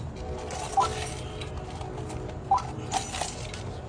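Slow footsteps and cane taps on concrete steps, a few irregular knocks over a steady low hum.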